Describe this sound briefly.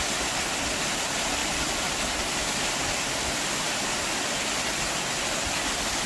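Waterfall plunging over rock into a deep pool.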